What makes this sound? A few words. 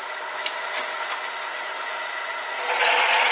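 wood lathe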